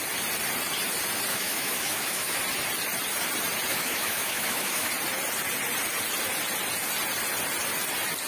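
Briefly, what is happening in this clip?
Heavy rain falling steadily on wet paved ground, a continuous even hiss.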